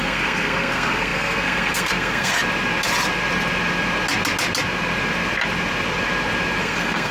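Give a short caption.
A spoon scraping and tapping against a cooking pot while pasta is stirred.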